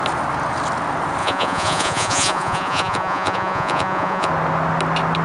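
Footsteps on dry grass and fallen leaves: a run of light crackles and sharp ticks over a faint steady hiss. A low steady hum comes in about three and a half seconds in.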